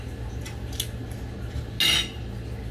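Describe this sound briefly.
A metal spoon and fork clinking against a ceramic plate while eating.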